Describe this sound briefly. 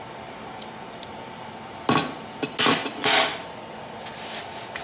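A 7/16-inch cold-rolled steel rod and metal calipers being set down on a wooden board.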